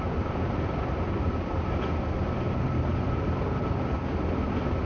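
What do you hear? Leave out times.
CH-53 helicopter turning on the flight deck: a steady engine and rotor drone with a constant high turbine whine, heard from inside the ship's flight control station.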